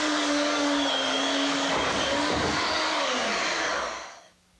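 Hand-held power tool's motor running at a steady high speed while carving a turkey. It dips briefly in pitch about two and a half seconds in, then winds down and stops a little over three and a half seconds in.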